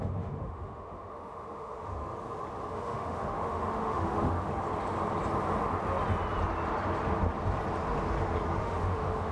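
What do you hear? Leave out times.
L&T Systems compact roller coaster train running along its steel track, heard from the front seat: a steady wheel rumble with a faint humming tone that comes and goes.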